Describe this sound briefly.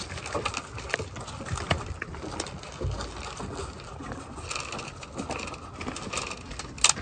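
Irregular footsteps and knocks on soft muddy ground close to the microphone.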